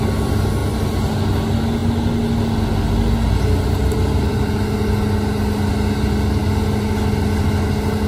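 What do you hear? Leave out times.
Hitachi crawler excavator's diesel engine running steadily with a constant pitch as it digs sand around a stuck dump truck.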